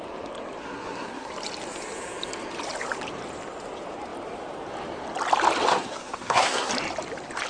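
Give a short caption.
Steady hiss of water.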